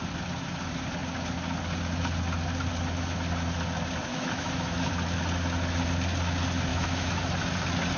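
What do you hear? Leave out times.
Kubota DC-70G combine harvester's diesel engine running steadily while the machine cuts and threshes ripe rice: a deep, even engine hum under a broad mechanical rush.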